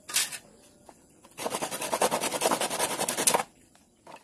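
A knife blade scraping along a wooden stick in quick repeated strokes for about two seconds, after a single sharp knock about a third of a second in.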